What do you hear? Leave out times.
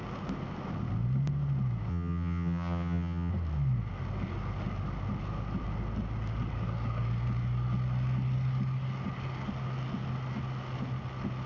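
A car's engine running as it drives through heavy rain on flooded roads, heard from inside the cabin, with rain and tyre spray hissing against the car.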